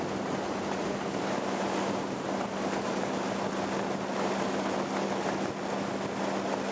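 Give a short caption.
Motorboat running steadily at speed: a constant low engine hum under a continuous rush of wind and water.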